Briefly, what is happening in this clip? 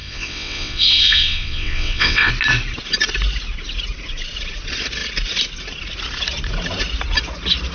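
A steel knife blade and wooden handle scales being handled and set down on a workbench.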